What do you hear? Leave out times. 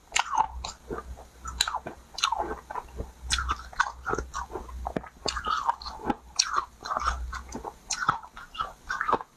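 A person biting and chewing hard ice close to clip-on microphones: a dense, continuous run of sharp crunches and cracks.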